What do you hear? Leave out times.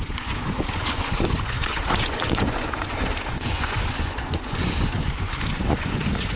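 Wind buffeting the microphone of a mountain bike rider's camera over a steady rumble of tyres on a rough dirt trail. Many short clicks and rattles come from the bike over bumps and stones.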